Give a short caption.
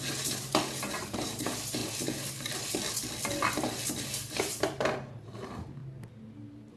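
Wooden spatula stirring dry toor, chana and urad dal around a dry kadai, the lentils rattling and scraping against the pan as they dry-roast.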